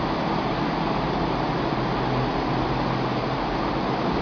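Steady background hiss with a low hum underneath, unchanging throughout, like a fan or air-conditioning unit running.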